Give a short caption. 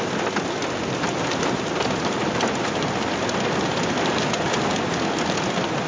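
Hail and heavy rain pelting down, a dense run of sharp irregular clicks over a rush of rain.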